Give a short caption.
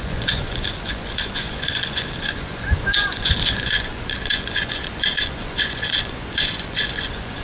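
Dry grass and brush crackling and rustling with footsteps as a player pushes through dry scrub, with many sharp clicks and snaps.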